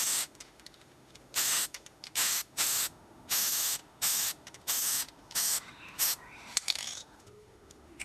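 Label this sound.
spray paint can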